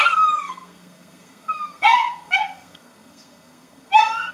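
A dog barking in high, yappy barks: one longer bark falling in pitch near the start, then short barks in quick pairs about one and a half and three and a half seconds in. This is the barking the household says it had to put up with all day, every day.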